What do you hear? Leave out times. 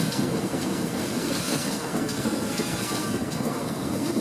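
Engine of a small inflatable tender running steadily under way, a low rumble with water hissing and splashing along the hull.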